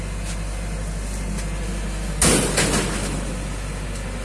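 Crane truck's engine idling steadily while building materials are unloaded, with one loud bang about two and a half seconds in and a smaller knock just after.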